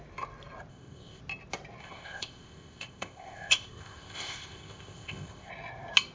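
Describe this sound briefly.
Knife blade clicking and clinking against the bottom and sides of a glass baking dish while cutting soft tofu pudding into small pieces.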